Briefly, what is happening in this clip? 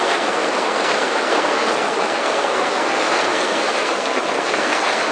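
Fast river current rushing through rocky rapids: a steady, unbroken wash of water noise.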